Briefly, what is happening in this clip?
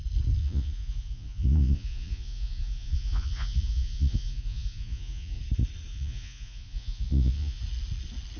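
Garden hose spray nozzle watering potted succulents: a steady high hiss of spraying water, with irregular low thumps and rumble on the microphone.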